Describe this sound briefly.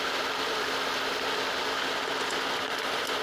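Steady sizzle of potato-flake-coated cube steak bites deep-frying in vegetable oil in a cast iron Dutch oven, with a few clicks of metal tongs against the pot as the pieces are turned.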